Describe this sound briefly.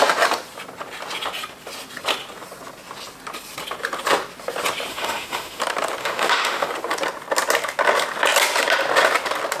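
A cardboard Funko Pop box being opened by hand and its clear plastic insert slid out: irregular rustling, scraping and crinkling of cardboard and thin plastic, with sharper clicks now and then.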